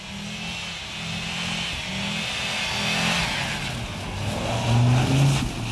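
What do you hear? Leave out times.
Audi 90 quattro's five-cylinder engine revving up and down again and again as the car is drifted on snow, with the rush of tyres spinning in snow at the loudest moments.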